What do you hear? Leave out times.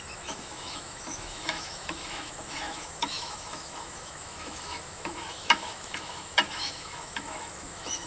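Steady high-pitched drone of crickets or other insects, with scattered sharp clicks and taps of a wooden spatula working in a frying pan.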